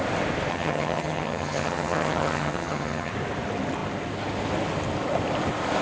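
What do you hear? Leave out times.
Sea waves washing onto the shore, with wind buffeting the microphone. Three louder waves surge in.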